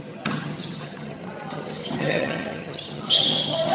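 A basketball being dribbled on a hardwood gym floor, with sneakers squeaking in short high chirps and players' voices.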